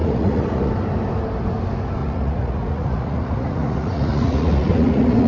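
Road traffic: a steady noise of cars going by, with a swell of tyre hiss about three and a half seconds in as one passes.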